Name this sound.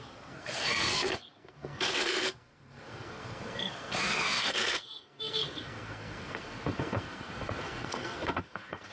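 power drill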